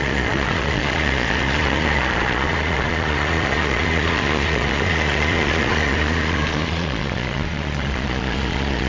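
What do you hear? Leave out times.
A go-kart engine running continuously under a driver on track, its note rising and falling with the throttle through the laps, heard from the driver's helmet.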